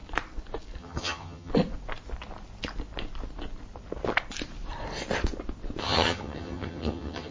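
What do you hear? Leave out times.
Close-miked eating sounds of a person chewing spoonfuls of soft sponge cake with red icing: many sharp wet mouth clicks and smacks.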